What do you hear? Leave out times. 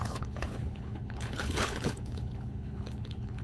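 Thin plastic treat bags crinkling and rustling in irregular bursts as hands handle them, over a steady low hum.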